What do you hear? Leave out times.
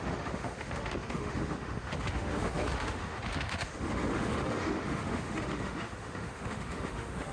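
Wind buffeting the microphone on a moving boat: a loud, uneven rush that swells and dips throughout.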